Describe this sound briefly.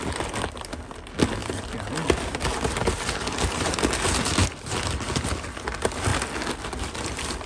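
A cardboard shipping box being slit and torn open.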